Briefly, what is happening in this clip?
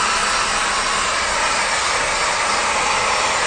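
Handheld hair dryer blowing steadily, a constant rush of air with a whine in it and a few handling bumps.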